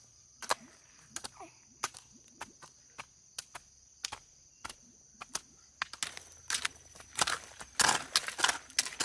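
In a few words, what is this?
knocking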